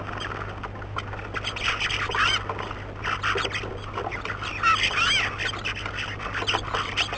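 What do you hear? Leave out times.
A feeding flock of bramblings calling and chattering nonstop at a seed feeder, with many overlapping harsh calls.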